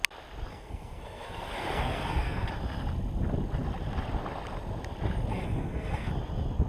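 Wind gusting on the microphone, a rough low rumble that grows stronger about one and a half seconds in. A single sharp click comes just under half a second in.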